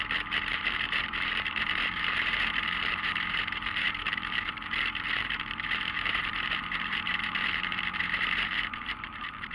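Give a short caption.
Off-road vehicle engine running steadily as it drives along a dirt trail, picked up by a camera on its hood, with a constant rush of wind and ride noise.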